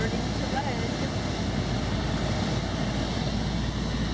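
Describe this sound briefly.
Loud, steady in-cockpit drone of a SportCruiser light-sport aircraft's piston engine and propeller with wind noise, heard from the cabin on approach.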